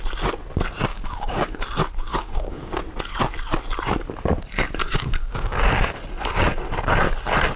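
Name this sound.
ice chewing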